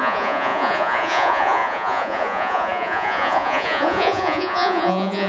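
A crowd of many people talking at once in a large hall, with a single voice rising above the hubbub in the last couple of seconds.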